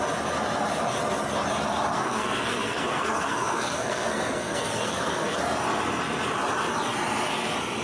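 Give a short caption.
Handheld torch flame hissing steadily as it is passed over wet acrylic paint to pop bubbles.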